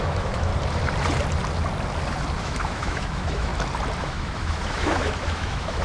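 Shallow water sloshing and lapping as someone wades through it, over a steady low rumble.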